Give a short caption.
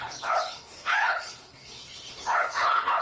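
A dog barking in the background: several short barks in irregular bunches.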